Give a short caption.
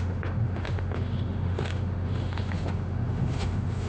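Plastic face-mask packaging crinkling and crackling as it is handled.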